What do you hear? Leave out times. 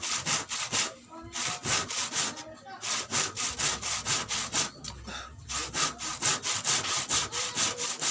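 Handsaw cutting through a wooden plank in quick back-and-forth strokes.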